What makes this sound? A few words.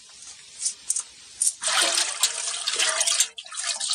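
splashing water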